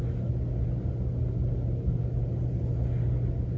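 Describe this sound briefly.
Steady low rumble and hum of background room noise, unchanging throughout.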